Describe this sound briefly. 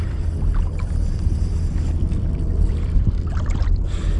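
Water sloshing against a fishing kayak's hull at sea, over a steady low rumble of wind on the microphone.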